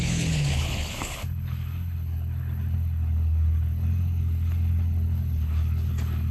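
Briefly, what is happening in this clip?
4x4 truck engine running steadily.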